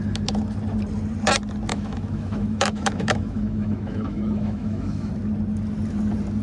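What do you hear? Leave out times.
Boat motor running steadily at idle, a low even hum, with a few sharp clicks or knocks on top.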